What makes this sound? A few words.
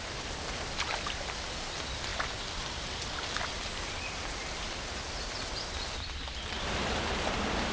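rain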